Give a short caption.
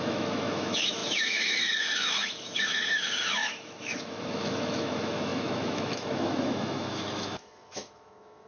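A metal lathe is running while a parting tool cuts off a turned metal bush.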